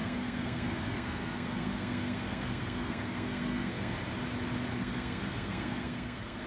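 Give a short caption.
Sydney Trains Waratah double-deck electric train.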